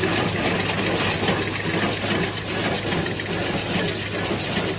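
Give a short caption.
Tractor engine and small square hay baler running steadily at close range while baling.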